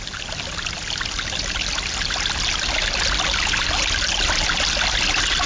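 Water running and splashing steadily at a frozen waterfall, a fine trickling hiss that grows slightly louder.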